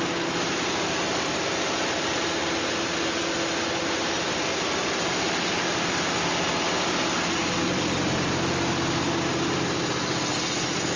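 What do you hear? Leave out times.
Cummins 350 kW generator set's GTA19-G2 natural gas engine running steadily, a loud even hum that holds one pitch with little change, heard with the enclosure doors open.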